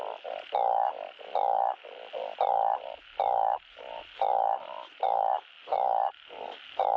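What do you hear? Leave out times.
Truncate-snouted burrowing frog (Glyphoglossus molossus) giving its mating call.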